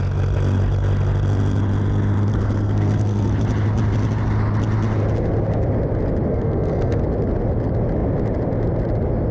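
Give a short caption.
Motorcycle engine running at steady road speed under heavy wind rush on the microphone.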